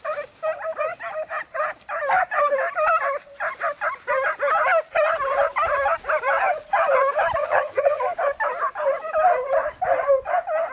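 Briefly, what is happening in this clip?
A pack of hunting hounds giving tongue on a scent trail: many overlapping yelps and barks.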